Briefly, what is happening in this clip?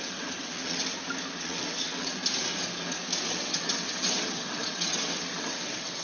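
Automatic high-speed shrink-wrap packing machine running: a steady mechanical hum with continual clicking and clatter of plastic switch-panel frames on its conveyor.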